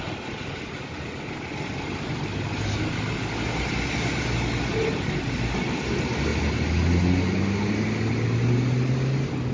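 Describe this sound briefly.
Busy city road traffic passing close by: cars, pickups and buses, with a steady hiss of tyres and engines.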